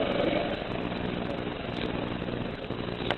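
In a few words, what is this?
scuba regulator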